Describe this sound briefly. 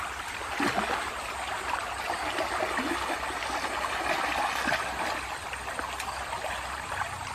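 Shallow stream water trickling and splashing as someone wades through it, with a few sharp splashes or knocks scattered through.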